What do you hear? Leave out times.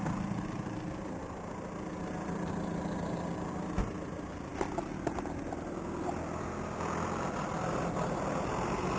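Farm machinery engines running close by: a tractor idles steadily while a trailer passes and a wheel loader drives up the track.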